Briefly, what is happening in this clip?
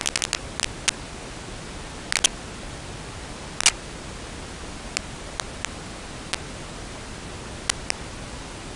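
Sparse, irregular sharp clicks and crackles over a faint steady hiss.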